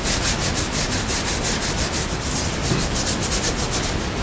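A cloth rag rubbing back and forth over the greasy cast-iron head of a pillar drill, scrubbing off degreaser and old oil. It is a faint, steady, rhythmic rubbing.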